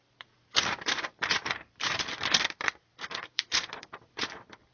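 Paper crinkling and rustling in quick, irregular bursts, after a single sharp click at the very start.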